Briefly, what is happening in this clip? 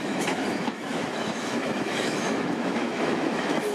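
Heard from an open window of a Mk2 passenger coach, the train running on curved track: a steady rumble and rush with occasional clicks and knocks from the rails.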